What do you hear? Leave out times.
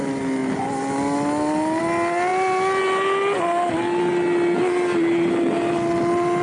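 Yamaha R6 600cc inline-four engine at high revs under racing load.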